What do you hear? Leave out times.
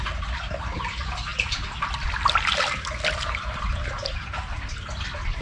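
Shallow water trickling and splashing with small drips and wet crackling as hands press a dried plant sheath down into the water at the mouth of a culvert.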